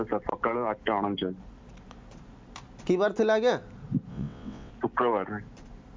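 People talking in short spells with pauses between them, with a few faint clicks in the gaps.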